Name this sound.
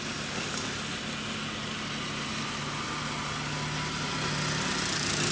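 car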